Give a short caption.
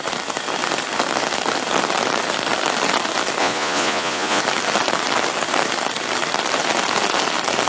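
Steady summer rain falling on wet wooden climbing frames and rock, a dense even hiss of drops.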